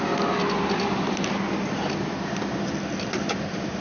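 Steady hum of a 2008 Cadillac Escalade ESV sitting with its engine running at idle and its climate fan on. A couple of light clicks come about one and a half seconds in and again near the end.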